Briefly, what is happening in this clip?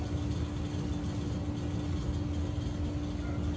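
A steady low mechanical hum over a rumble.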